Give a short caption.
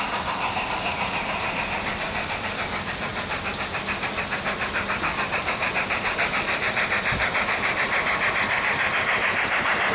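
Garden-railway model goods train running along the track, its wheels clicking rapidly over the rail joints.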